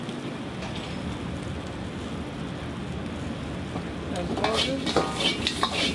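Lobster pieces sizzling in a hot wok. About two-thirds of the way in, a metal ladle and spatula start scraping and clattering against the wok in quick, uneven strokes as the pieces are stir-fried with the spiced salt.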